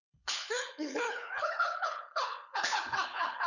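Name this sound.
laughter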